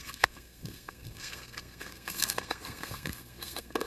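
Handling noise from a hand-held camera being moved: scattered sharp clicks and knocks with brief rustling, a louder rustle about midway.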